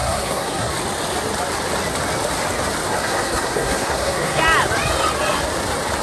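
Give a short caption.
Steady rushing of water running down a pool water slide's chute, with the murmur of people's voices around the pool.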